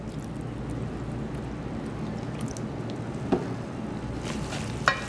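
Alfredo sauce and pasta simmering in a pot on a gas burner, a low steady bubbling, with a faint click about three seconds in and a sharper click about a second later.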